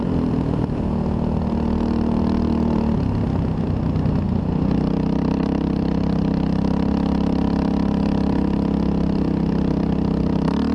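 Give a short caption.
Engine of a small ridden off-road vehicle running steadily at speed. Its pitch dips and recovers several times as the throttle is eased and reopened.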